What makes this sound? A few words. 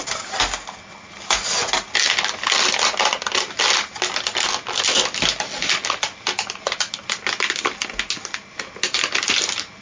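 plastic bag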